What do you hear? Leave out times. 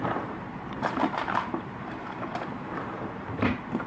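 Rummaging by hand.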